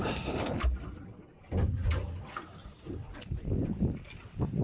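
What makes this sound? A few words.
wind and water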